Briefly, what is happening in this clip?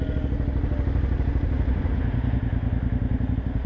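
Suzuki SV650's 645 cc 90-degree V-twin with an aftermarket Laser exhaust running, at idle in traffic and under way, with wind noise.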